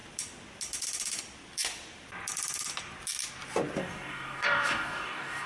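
Ratcheting wire crimper closing on a blue heat-shrink butt connector that joins two wires: quick runs of ratchet clicks about a second in and again near the middle, with single clicks between and a louder sharp click a little before the end.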